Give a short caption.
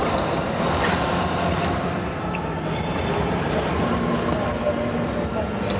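Water splashing and sloshing in a demonstration pool as a person in a drysuit wades and moves a kayak paddle fitted with an inflated paddle float.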